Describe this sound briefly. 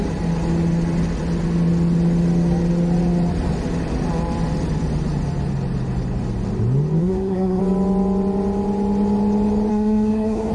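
Mazda RX-8's twin-rotor rotary engine heard from inside the cabin under brisk driving, its pitch climbing in long pulls and dropping at gear changes several times, over steady tyre and road noise.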